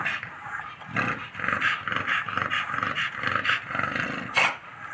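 American bully dog growling, a rough, pulsing growl that keeps going, with one sharp click about four and a half seconds in.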